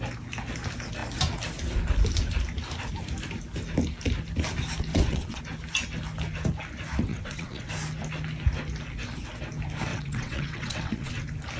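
Puppies nearly four weeks old lapping and slurping their first soft food from a stainless steel saucer pan: faint, irregular wet clicks and smacks, a few louder than the rest, over a faint steady low hum.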